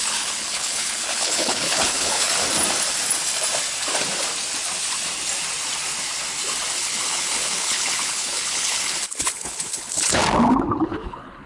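Pool water splashing and sloshing as Labrador retrievers swim and play. About ten seconds in there is a loud plunge, and the sound turns muffled and gurgling, heard from under the water.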